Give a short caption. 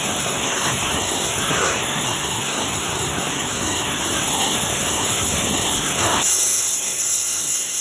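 Steady rushing hiss of air from a Homag BMG 311 CNC router's air system, with a few faint knocks.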